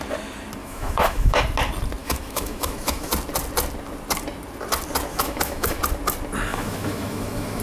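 Kitchen knife chopping fresh parsley on a wooden chopping board. A few loud knocks come about a second in, then quicker, lighter chops at about four or five a second until about six seconds in.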